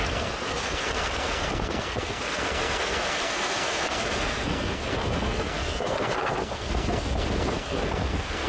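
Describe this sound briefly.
Hurricane winds rushing and buffeting the microphone.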